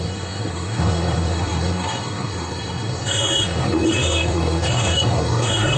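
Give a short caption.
JCB 3DX backhoe loader's diesel engine running, its note swelling and falling with load as the backhoe works.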